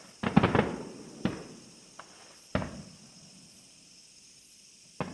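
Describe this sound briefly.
Festival fireworks bursting overhead.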